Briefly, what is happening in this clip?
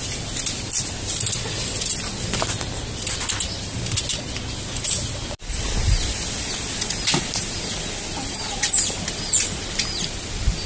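Small birds chirping in short high notes that drop in pitch, repeated throughout, over faint clicks and scrapes of a knife peeling and cutting vegetables.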